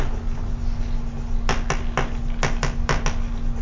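Chalk striking and tapping on a blackboard as a word is written: a cluster of quick, sharp clicks in the second half, over a steady low hum in the room.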